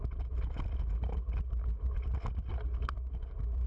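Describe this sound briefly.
Mountain bike riding over rocky singletrack, heard through a GoPro: a constant low rumble of wind and vibration on the camera, with frequent sharp knocks and rattles as the bike clatters over rocks.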